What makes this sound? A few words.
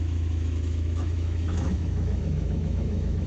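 diesel engine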